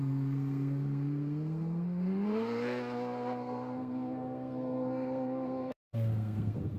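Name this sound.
race car engine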